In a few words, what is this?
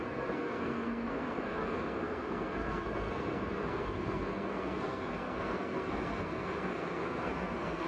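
tram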